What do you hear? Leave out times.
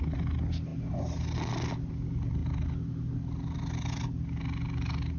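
Domestic cat purring steadily, close to the microphone.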